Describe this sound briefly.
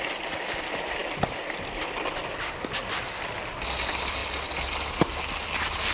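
Steady outdoor rushing noise with a few sharp knocks.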